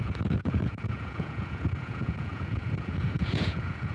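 Honda CRF250 Rally's single-cylinder four-stroke engine running at low, uneven revs while the bike rides over a gravel track. A brief hissing rush about three and a half seconds in.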